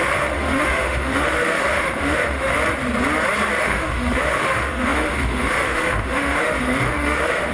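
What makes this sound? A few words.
powerboat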